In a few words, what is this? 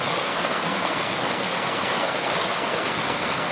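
stream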